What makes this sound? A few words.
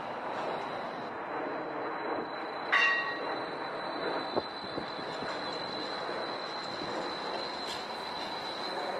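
streetcar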